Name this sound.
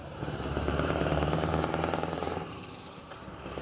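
truck engine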